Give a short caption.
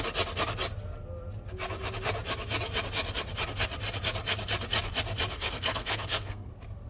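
Onion being grated on a metal box grater: quick, even rasping strokes in runs.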